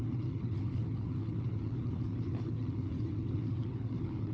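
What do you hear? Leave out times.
Airliner cabin noise in flight: a steady, loud low rumble of engines and airflow heard from a window seat, with a faint steady high whine above it.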